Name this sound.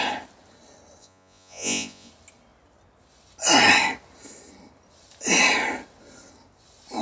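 breathing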